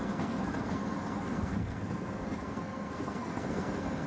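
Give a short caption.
Kubota combine harvester running steadily while its unloading auger empties paddy grain into a tractor trolley: a loud, even engine and machinery noise with a steady whine.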